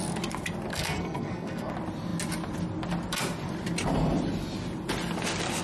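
A door being handled and walked through: a few sharp clicks and knocks, one of them duller and heavier about four seconds in, over a steady low hum.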